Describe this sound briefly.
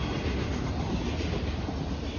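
Freight train's autorack cars rolling past: a loud, steady rumble and clatter of steel wheels on the rails.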